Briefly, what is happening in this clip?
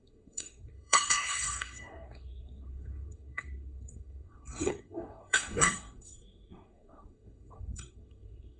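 Metal spoon clinking and scraping against a stainless-steel pot, with mouth sounds of eating soup, in scattered short bursts.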